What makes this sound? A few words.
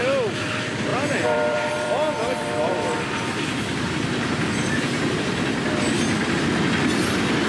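freight train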